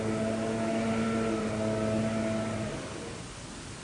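A motor running steadily, a fairly faint drone at a fixed pitch, that cuts off about three seconds in.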